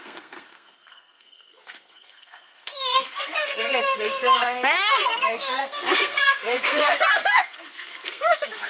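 After a quiet stretch, excited, high-pitched voices break out about two and a half seconds in, calling out with swooping pitch in a surprised greeting.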